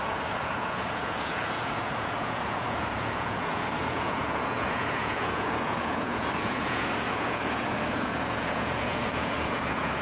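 Lännen 8600C backhoe loader's diesel engine running steadily while its backhoe arm digs, together with steady road traffic noise.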